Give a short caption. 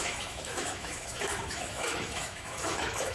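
White tiger chewing and tearing at raw meat: an irregular run of short mouth noises and tearing sounds.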